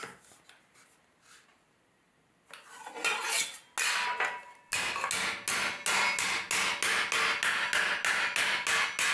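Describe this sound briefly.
A hammer striking a sheet of 4130 spring steel held over a rounded steel stake, bending the plate to shape.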